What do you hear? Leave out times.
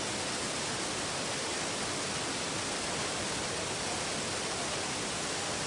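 The Devil's Throat at Iguazu Falls: a huge volume of water plunging into the gorge, heard as a loud, steady, unbroken rush.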